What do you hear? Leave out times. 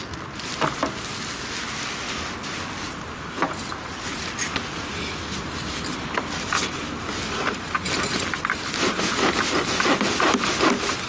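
Dry chestnut leaves rustling and crackling as they are shaken out of a blower-vacuum's fabric collection bag into a plastic compost bin.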